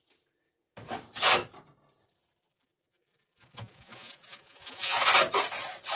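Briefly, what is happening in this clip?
Hand plane shaving a bevel along the edge of a wooden boat plank: a few rasping strokes with pauses between, the longest run two or three strokes late on.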